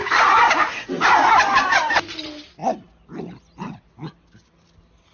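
A person laughing loudly for about two seconds, then a small dog giving four short barks in quick succession, about two a second.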